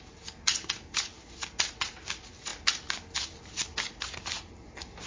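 A deck of tarot cards being shuffled by hand: a quick, irregular run of card clicks and snaps that thins out over the last couple of seconds.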